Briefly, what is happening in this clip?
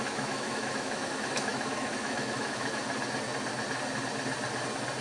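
Milling machine spindle running steadily while a centre drill cuts a starting hole in a small block held in the vise.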